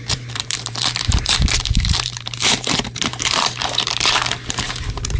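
Plastic trading-card pack wrapper crinkling and tearing as it is pulled open by hand: an irregular run of crackles throughout.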